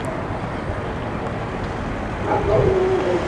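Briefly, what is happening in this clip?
Distant city hum, mostly traffic, rising from the streets below, with a dog barking now and then.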